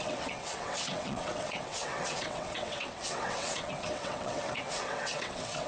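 A metal ladle scraping and clanking against a wok as chow mein noodles are stir-fried over a high gas flame, with a steady sizzle and a hum underneath.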